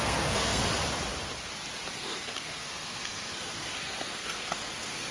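Swollen, muddy waterfall in flood, a loud rush of water with a heavy low rumble. About one and a half seconds in it falls off to a quieter, steady rush of water.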